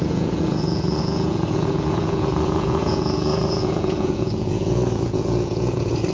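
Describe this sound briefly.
Street-ported three-rotor Mazda RX-7 rotary engine starting.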